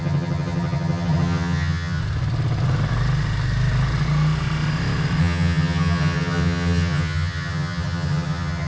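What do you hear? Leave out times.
Yamaha Virago 535's V-twin engine running after a fuel pump replacement, holding its speed.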